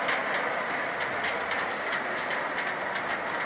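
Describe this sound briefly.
Garden-scale model train of an NSW 44 class diesel, 4472, rolling past with a short freight: a steady whir from the locomotive's motor and wheels.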